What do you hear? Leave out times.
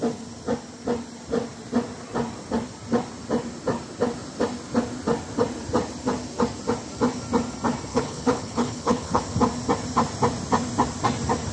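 Small narrow-gauge steam locomotive pulling away and passing close by, hissing steam.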